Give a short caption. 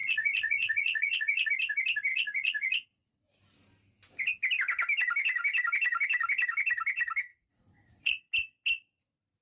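Yellow-vented bulbul (trucukan) singing.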